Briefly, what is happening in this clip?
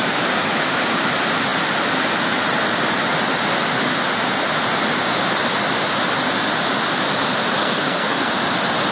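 Nugget Falls, a large waterfall, pouring down a rock face into a glacial lake.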